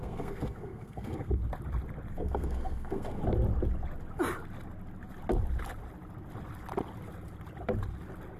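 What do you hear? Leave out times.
Sea water sloshing and slapping against a small wooden outrigger boat, with a few sharp knocks on the hull and wind on the microphone.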